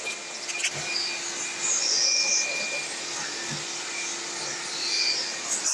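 Shop vac running with a brush nozzle worked along the gap between the rear glass and the body, sucking up loose debris: a steady motor tone under short scratchy bristle sounds, with a louder rush near the end.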